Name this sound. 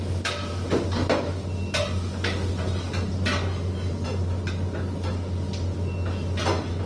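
pots and pans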